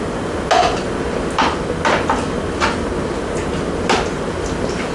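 Knife clinking and scraping against the inside of a metal can while scooping out refried beans: about six separate short clicks, the sharpest about a second in.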